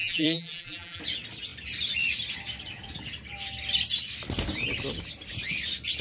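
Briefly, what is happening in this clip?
Caged doves flapping their wings against the wire.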